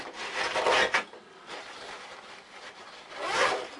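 Zips on a fabric backpack being drawn and the pack's fabric rubbing as hands open it and reach inside: a few short rasping strokes, near the start, about a second in and again near the end.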